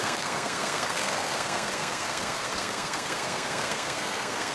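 Heavy rain falling, a steady even hiss.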